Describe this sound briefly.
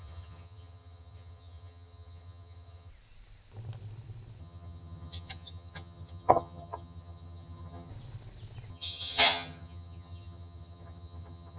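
Metal tongs clicking against a metal grill grate as whole vegetables are set down on it: a scattering of short clicks and knocks.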